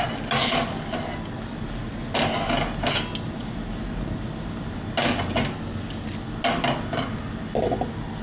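Aluminium saucepan of milk on a gas stove clinking and knocking against metal in five short bursts of clatter, the sharpest about half a second in and about seven and a half seconds in, over a low steady hum.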